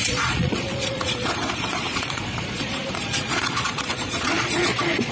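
Dry grains pattering and rustling against a plastic bowl. A hand stirs seeds in the bowl, then small rice is poured in from a plastic bottle.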